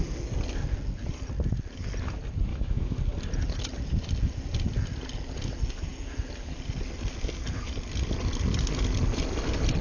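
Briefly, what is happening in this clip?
Wind buffeting the camera microphone on a mountain bike riding fast downhill on a dirt trail, with the bike's rattles and clicks over bumps throughout.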